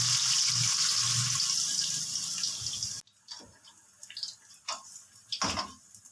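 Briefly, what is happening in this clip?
Egg-dipped potato patty sizzling as it deep-fries in hot oil in a karahi, a steady frying hiss.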